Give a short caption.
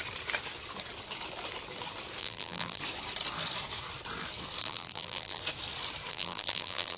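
Outdoor ambience on a walk: footsteps and rustling handling noise from the moving camera over a steady hiss, with birds chirping in the background.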